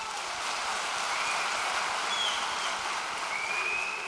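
Audience applause: a faint, steady clapping that rises at the start and holds evenly.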